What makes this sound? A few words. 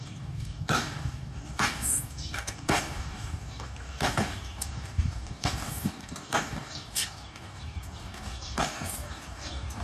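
machete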